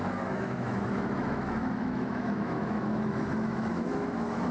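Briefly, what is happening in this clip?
Engines of several demo-class race cars and pickup trucks running laps together on an oval track, a steady loud mix of engines under throttle.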